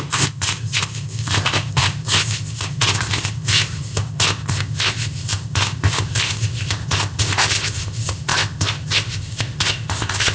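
A deck of oracle cards being shuffled by hand: a quick, irregular run of crisp card flicks and snaps, over a steady low hum.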